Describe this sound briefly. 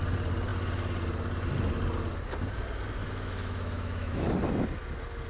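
Yamaha Ténéré 700's parallel-twin engine running under way on a gravel track.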